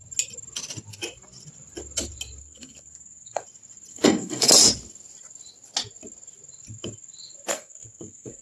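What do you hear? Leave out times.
Scattered light taps and handling noises of hand tools being worked over a wooden board.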